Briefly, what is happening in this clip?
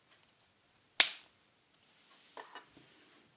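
Small hard-plastic Playmobil parts being handled and snapped together by hand while a little round table is put together: a few sharp clicks.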